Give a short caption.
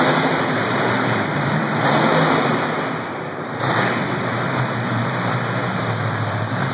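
Monster truck engine running and revving in repeated surges as the truck drives on the dirt.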